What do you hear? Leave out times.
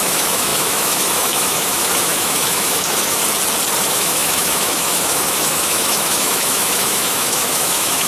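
Steady rain falling, an even, unbroken hiss.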